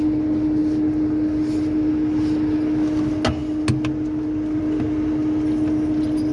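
Steady hum of a Mazda 3 idling, heard inside the cabin, with two sharp clicks about half a second apart a little past the middle as the seatbelt is buckled.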